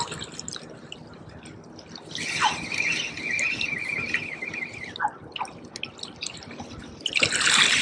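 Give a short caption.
Daiwa Certate 4000CXH spinning reel cranked in short spurts with pauses between, a stop-and-go retrieve of a blade bait, over water lapping against jetty rocks.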